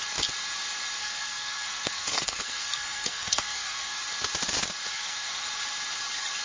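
Red construction tape being pulled off the roll and pressed onto the walnut slab: a few short noisy strokes, clustered about two seconds in and again around four seconds in, over a steady background hiss.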